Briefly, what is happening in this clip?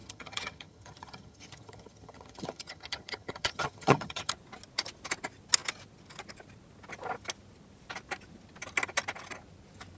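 Scattered clicks, taps and clinks of metal parts being handled and set in place, as the slotted metal work table is fitted to a benchtop belt and disc sander, with a few louder knocks.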